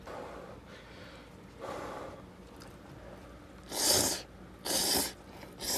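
A person sniffing close to the microphone, smelling something. Two softer sniffs come early, then three loud, sharp ones near the end.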